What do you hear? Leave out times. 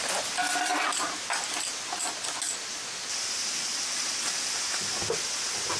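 A steady rushing hiss, broken by three bursts of clicks, knocks and clatter as hard plastic camping-kit cases and their fittings are handled.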